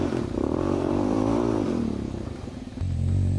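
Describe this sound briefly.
Yamaha Warrior 350 ATV's single-cylinder four-stroke engine running at low revs.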